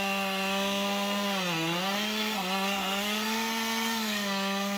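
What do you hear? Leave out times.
Two-stroke chainsaw cutting into the base of a large tree trunk.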